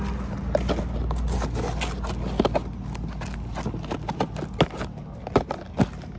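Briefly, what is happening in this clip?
Hands handling plastic-wrapped toy tractor models and packaging.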